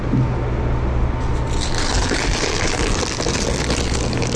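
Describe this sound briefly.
Thin plastic sheet crinkling and crackling as it is peeled back off the combs of a stingless-bee hive box.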